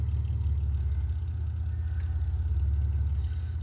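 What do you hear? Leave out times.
Ford Explorer's engine idling steadily, a continuous low rumble.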